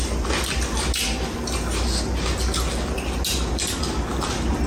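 Eating sounds: wet squishing of rice and curry being mixed by hand and chewing, with a few small clicks, over a steady low hum.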